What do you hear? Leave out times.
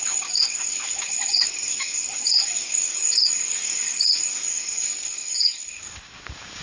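Night-time cricket chirring.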